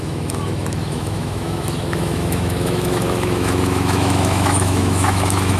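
Horse cantering on sand arena footing, its hoofbeats coming as soft irregular knocks. Under them runs a steady low hum that grows louder over the second half.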